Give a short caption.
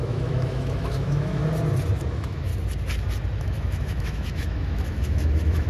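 A motor vehicle's engine running close by.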